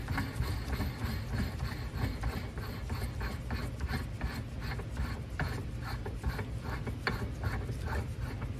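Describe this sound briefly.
Steel quill nut being turned by hand along a threaded lead screw to test the fit of its freshly cut 1¼-12 thread: metal threads rubbing.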